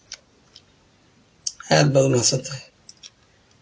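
A man's voice speaking one short phrase about two seconds in, with a few faint, short clicks in the pauses before and after it.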